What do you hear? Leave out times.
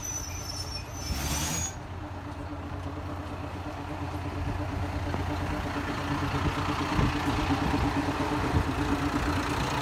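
JR Hokkaido KiHa 54 diesel railcar's engine running with a steady drone.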